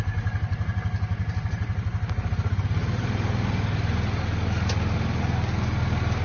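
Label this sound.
utility vehicle engine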